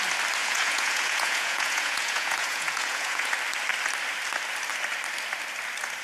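Many people applauding together, fading near the end.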